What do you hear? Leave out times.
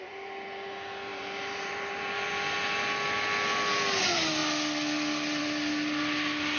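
Road vehicles passing at speed: a loud engine note that grows louder and steps down in pitch several times.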